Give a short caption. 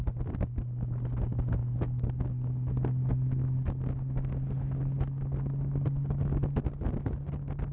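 Motorcycle engine running at cruising speed.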